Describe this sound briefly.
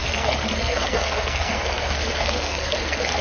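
Water running and trickling steadily, like a small stream, with many small irregular splashes.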